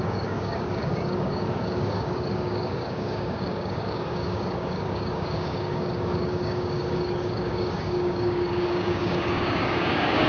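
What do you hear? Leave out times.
Twin-engine jet airliner on final approach flying low overhead.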